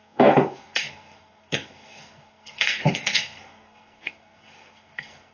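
Spoon knocking and scraping against the side of a mixing bowl while stirring flour and egg into a stiff cake batter: a few irregular knocks, the loudest about half a second in and a quick cluster around three seconds in, then a few light ticks.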